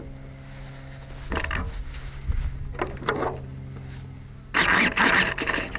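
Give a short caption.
Electric motor and propeller of an E-flite Pitts model biplane, heard from a camera on board.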